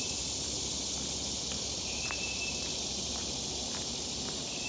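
Steady high-pitched drone of summer insects in woodland, with a short high note sounding three times. Faint footsteps on a dirt trail come closer.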